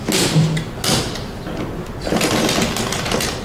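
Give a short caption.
Irregular quick clicks and taps.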